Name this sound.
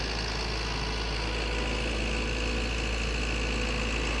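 skid-steer loader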